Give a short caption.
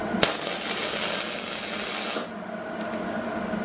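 Steady electrical hum from the welding equipment.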